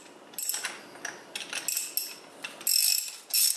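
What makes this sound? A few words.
ratchet wrench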